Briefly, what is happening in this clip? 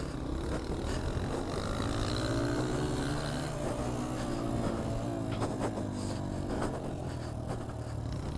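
Dirt bike engine being ridden hard, its pitch climbing and dropping again and again as the throttle is opened and closed through the turns, with a steady rush of wind noise on the microphone.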